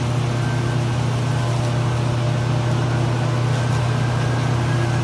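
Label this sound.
engine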